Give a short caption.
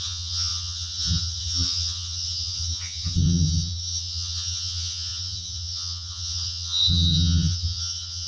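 A steady, high-pitched, fast-pulsing chorus of insects.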